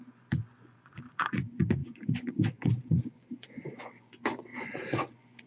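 Irregular short knocks and taps from handling things on a tabletop, coming thick and fast for a couple of seconds, then a few short scrapes, over a faint steady low hum.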